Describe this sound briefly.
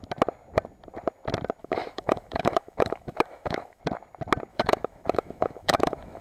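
Running footsteps crunching on a loose, stony dirt trail at running pace: a quick, regular series of short impacts.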